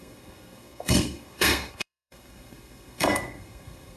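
A mini basketball hitting hard surfaces: two sharp knocks about half a second apart, then after a brief break a third knock with a short ring.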